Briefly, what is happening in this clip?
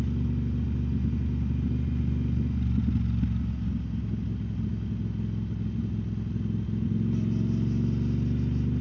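2021 Triumph Speed Twin 1200's parallel-twin engine running under way through British Customs Turnout exhaust tips, steady at a relaxed pace.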